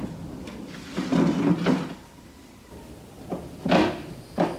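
Wire hanger of a hanging plant pot being hooked onto a porch ceiling hook. A rough scraping comes about a second in, then three sharp clicks and knocks near the end, the second one loudest.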